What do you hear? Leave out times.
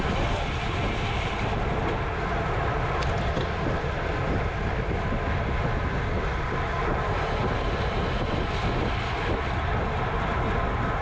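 Wind rushing over the microphone of a camera on a road bike racing at speed. Under it runs a constant hum with several steady tones.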